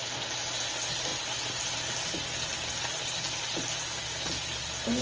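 Meat frying on a tabletop electric griddle: a steady sizzle with a few faint pops.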